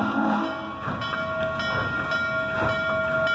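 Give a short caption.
Norfolk & Western 611, a J-class 4-8-4 steam locomotive, at work.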